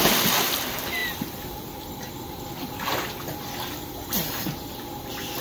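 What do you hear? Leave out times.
A child jumping into a swimming pool.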